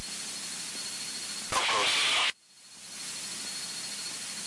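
Steady hiss of the cockpit headset and radio audio with a faint thin high tone. About two seconds in a sharp click starts a brief louder burst that cuts off abruptly, like a short radio transmission, and the hiss then fades back in.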